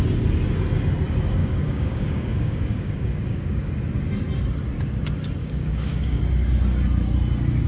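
Car engine running with a steady low rumble, and a few faint clicks partway through.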